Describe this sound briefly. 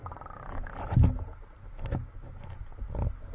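Underwater camera being raised out of a pond: water sloshing and splashing around the housing, with a series of knocks and thumps from the camera and its pole.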